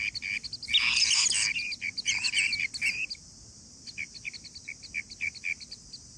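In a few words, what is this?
bee-eater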